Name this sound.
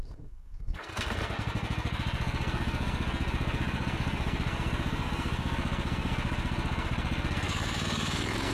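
sawmill engine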